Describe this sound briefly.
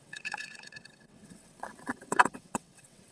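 A pen writing on paper: a string of short, faint scratching strokes and taps as words are written one after another, some strokes with a brief squeak.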